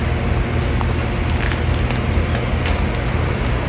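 Steady low background hum, with a few faint light clicks about halfway through.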